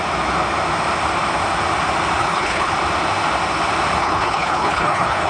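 ATR 72-600 twin turboprop on final approach: a steady rushing engine and propeller noise that slowly grows louder as the aircraft nears.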